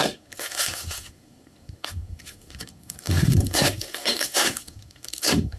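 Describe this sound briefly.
Hands squeezing, stretching and folding a large mass of glossy slime, giving irregular wet squelches and crackles in short clusters with brief pauses between.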